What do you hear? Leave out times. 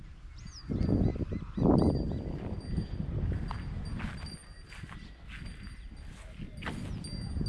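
Footsteps crunching through dry crop stubble and straw at a steady walking pace.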